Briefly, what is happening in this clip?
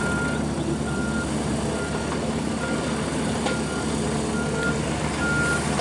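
Volvo EC35C mini excavator's diesel engine running steadily under hydraulic work as the machine travels and swings.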